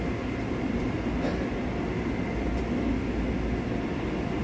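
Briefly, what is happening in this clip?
Seoul Metro Line 9 subway train heard from inside the car, running through a tunnel: a steady rumble of wheels and running gear, with a faint steady whine above it.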